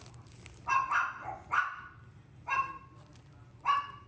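Small Maltese dog giving a run of short, high-pitched yaps, about one a second, starting about a second in.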